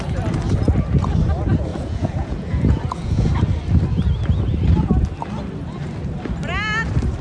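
Footsteps on sandy ground and the thuds of a handheld phone being carried, an irregular run of dull low thumps for about five seconds, then a short high-pitched call near the end.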